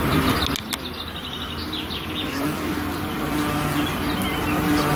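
A bumblebee buzzing steadily close by from about halfway through, with short bird chirps just before. A couple of sharp clicks a little under a second in are the loudest sounds.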